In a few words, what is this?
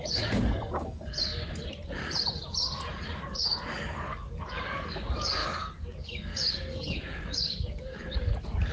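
chicken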